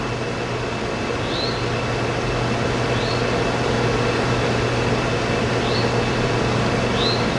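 A steady machine-like hum and rushing noise, slowly growing louder, with a few short, faint high chirps over it.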